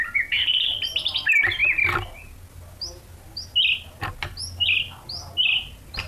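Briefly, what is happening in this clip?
White-rumped shama singing: varied phrases of quick trills and rising and falling whistles in bursts separated by short pauses, with a few sharp click-like notes.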